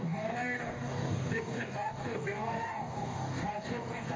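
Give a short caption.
Diesel tractor engines running hard at full load in a tractor tug-of-war, a Sonalika pulling against a New Holland 5620, giving a steady deep drone.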